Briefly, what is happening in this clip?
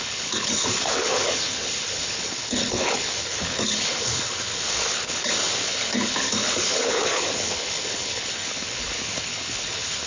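A perforated spoon stirs and turns fresh elderberries and sugar in a stainless steel pot, making repeated scrapes and clicks against the pot and the rattle of berries.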